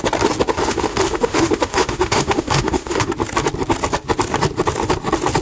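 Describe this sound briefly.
Spirograph drawing: a pen tip scratching around the paper as the plastic gear wheel rolls inside the toothed ring, a fast, continuous scratchy rattle.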